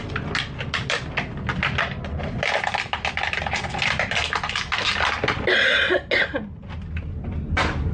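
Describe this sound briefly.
Hands opening a razor's cardboard box and plastic packaging: a dense run of crinkling, rustling and clicks as the card and plastic are pulled apart.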